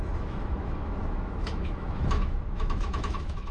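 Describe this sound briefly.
Scania-powered Caetano Levante coach on the move, heard from the cab: a steady low engine and road rumble.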